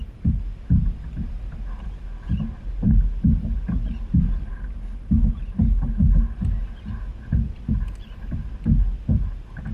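Water slapping and knocking against a plastic fishing kayak's hull: irregular low thumps, several a second, while a fish is fought on rod and reel.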